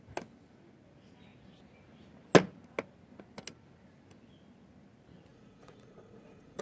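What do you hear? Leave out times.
Small, sharp clicks and taps of metal tweezers and fingers on a smartphone circuit board, its connectors and plastic frame, about a dozen scattered irregularly.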